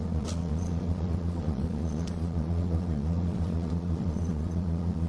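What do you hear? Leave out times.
JR Hokkaido 183 series diesel railcar's engines and running gear rumbling, heard inside the passenger cabin as the train gets under way.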